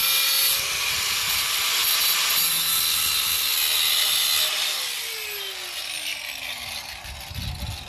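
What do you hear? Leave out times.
Angle grinder running under load as its disc grinds slots into the heads of the steel tamper-proof bolts holding a VW ECU, so they can be turned out with a flat-head screwdriver: a steady high motor whine over the hiss of the disc on metal, the load and pitch shifting several times as it bites.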